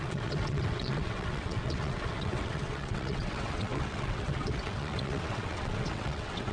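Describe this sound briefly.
Heavy monsoon rain falling hard on a car's roof and windshield, heard from inside the cabin: a dense, steady low rumble with scattered sharp ticks of single drops striking close by.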